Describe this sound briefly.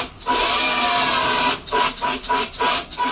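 Cordless drill-driver driving screws into wooden boards.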